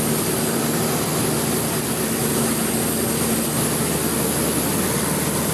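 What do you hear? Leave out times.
A small propeller plane's engine and propeller, heard from inside the cabin.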